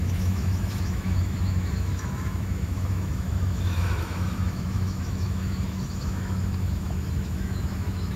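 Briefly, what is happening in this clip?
Small engine of a motorized pesticide sprayer running steadily in a low, even hum. Faint high chirps come and go over it.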